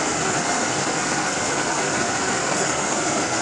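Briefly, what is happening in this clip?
Richpeace six-head automatic bridge-type sewing machine running, its heads stitching jacket panels with a steady mechanical whir.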